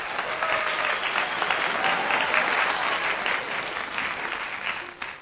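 Applause: a crowd clapping, a dense patter of many claps that starts abruptly and tails off near the end.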